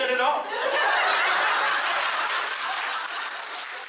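Audience laughing and applauding, a steady patter of clapping that thins out near the end.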